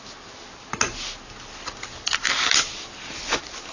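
Handling of nail-stamping tools on a metal stamping plate: a sharp click, then several more clicks and short scrapes, the loudest click about two and a half seconds in.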